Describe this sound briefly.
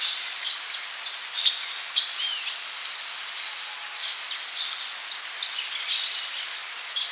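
Outdoor nature ambience.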